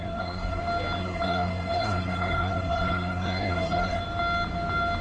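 Steady machine whine holding one pitch, over a constant low rumble.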